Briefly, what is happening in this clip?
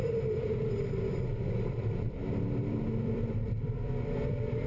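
2000 Porsche Boxster S's 3.2-litre flat-six engine heard from inside the cabin while driven hard on track.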